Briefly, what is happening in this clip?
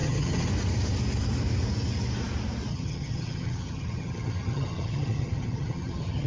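BNSF diesel freight train passing close by.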